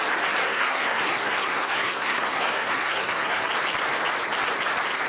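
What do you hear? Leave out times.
Audience applauding.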